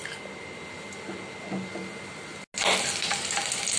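Green chillies frying in hot oil in a kadhai: a couple of seconds of only faint, quiet frying, then, after a sudden click, a steady sizzle near the end.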